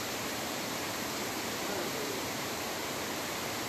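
Heavy rain pouring onto dense tree foliage: a steady, loud, even hiss of rain.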